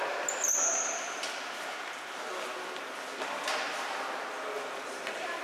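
Futsal play in a reverberant sports hall. About half a second in, a sports shoe gives one brief high squeak on the wooden floor, and a couple of sharp ball kicks come near the middle, over faint voices.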